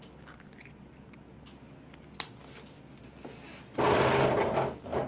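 Red suction-cup handle being worked loose from a phone's glass back: a sharp click, then a loud rush of noise about a second long as the cup is released, with a shorter one just after.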